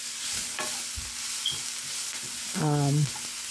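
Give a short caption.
Diced celery and onion sizzling in olive oil in a nonstick frying pan, stirred with a slotted spoon that clicks and scrapes against the pan every so often.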